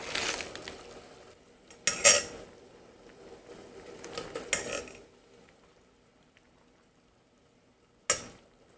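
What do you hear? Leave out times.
Instant noodles cooking in an electric hot pot.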